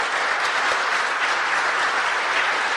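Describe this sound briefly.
An audience applauding, a dense and steady clapping.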